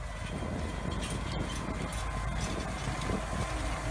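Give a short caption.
Tractor engine running steadily as it tows a hay tedder through cut hay, under a broad hiss.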